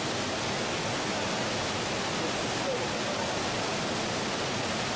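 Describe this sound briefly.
Ryuzu Falls, a cascade waterfall, sending white water down over rocks in a loud, steady rush.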